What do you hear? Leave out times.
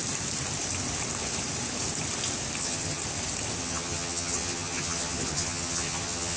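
Steady rain falling, a continuous even hiss with many sharp ticks of close drops throughout.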